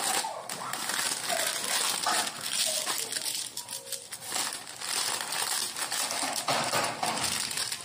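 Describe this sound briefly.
Soft, irregular crinkling and rustling of baking parchment paper as hands fold and press it into a parcel.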